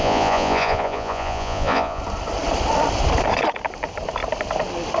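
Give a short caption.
Water rushing and splashing along the hull of a sailboat under way, with uneven gusts.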